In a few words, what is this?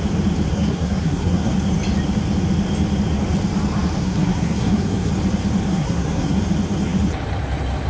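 diesel train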